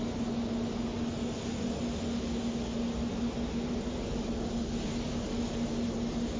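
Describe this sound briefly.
Satajet spray gun hissing as compressed air atomises paint onto the car's panels.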